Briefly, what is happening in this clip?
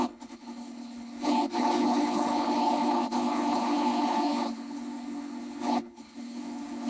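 Steam whistle sounding a chord of several steady tones: four long blasts with short toots between them, and a softer steam hiss in the gaps between blasts.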